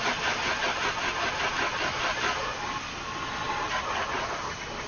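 Water spray gun set to a spray pattern, its jet hissing steadily against a wet car body. It gets slightly quieter about three seconds in.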